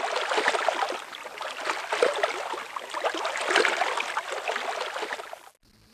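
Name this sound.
water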